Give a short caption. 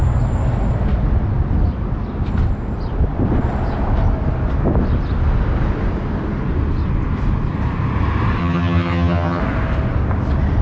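Road traffic passing close by on a highway.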